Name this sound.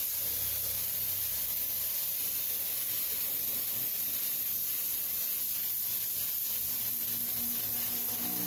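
spray gun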